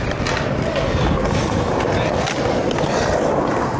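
Skateboard wheels rolling on pavement in a steady rumble, with scattered sharp clicks and knocks; the loudest comes about two and a half seconds in.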